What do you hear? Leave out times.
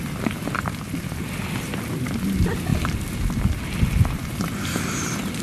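Advancing lava flow crackling and clinking as its cooling crust cracks and breaks, many small sharp clicks over a low rumble.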